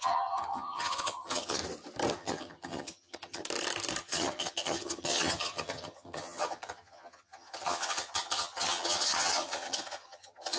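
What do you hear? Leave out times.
Dense, irregular clicking and clattering of small plastic pieces being handled.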